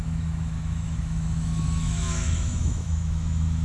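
Eachine P-51 Mustang micro RC plane's small electric motor and propeller whining during a fast, low pass, the pitch falling as it goes by about two seconds in. A steady low rumble runs underneath.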